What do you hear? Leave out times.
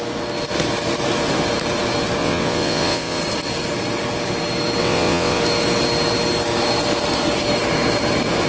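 Vacuum cleaner running steadily, its motor giving a constant high whine over the rush of air, as it is pushed across a hard floor.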